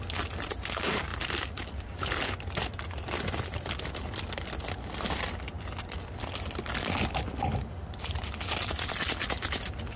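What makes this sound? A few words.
plastic packet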